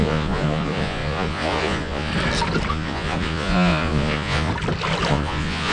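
Water splashing and rushing along the hull of a fishing kayak as a hooked bluefin tuna tows it, with a steady low hum underneath.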